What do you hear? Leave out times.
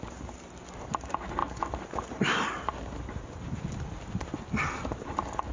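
Close handling noise of a climber moving on rock, picked up by a body-worn camera: scattered clicks and taps of hands and shoes on the limestone.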